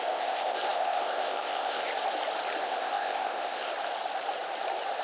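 Shallow river running over rocks in a steady rush of water.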